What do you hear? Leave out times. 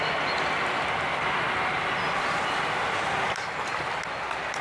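Gravel and maggots being stirred together by hand, a steady gritty rubbing and grinding.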